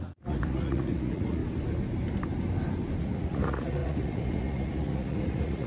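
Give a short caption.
Steady low rumble of an airliner cabin, with faint voices of passengers in the background.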